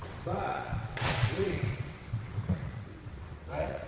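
A karate uniform snapping once, sharply, about a second in, as a technique is thrown, ringing briefly in a large hall. A man's voice makes short utterances around it.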